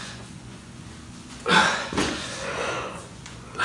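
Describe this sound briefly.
A man's heavy, forceful breaths from exertion while doing walking lunges holding dumbbells.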